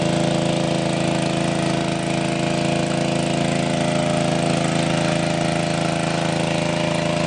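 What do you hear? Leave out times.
Engine of a large-capacity water pump running steadily at constant speed.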